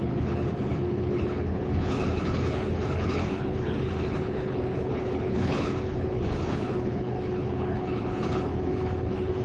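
Inside a moving CTA city bus: the engine and drivetrain run with a steady whine that rises a little in pitch at first, while the body and windows give short rattles and knocks over bumps.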